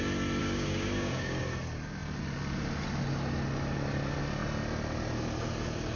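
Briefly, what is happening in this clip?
ATV engine running under way on a rough dirt trail, its pitch rising and falling with the throttle.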